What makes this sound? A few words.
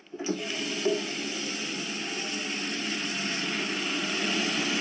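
water tap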